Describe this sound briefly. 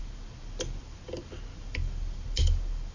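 Disc detainer pick turning the discs inside a Mammoth Security motorbike disc detainer padlock.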